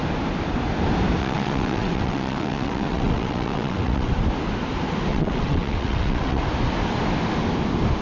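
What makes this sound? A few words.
ocean waves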